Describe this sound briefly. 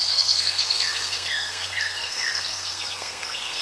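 Several small birds singing and chirping: quick trills, short chirps and down-slurred whistles, one phrase after another without a break.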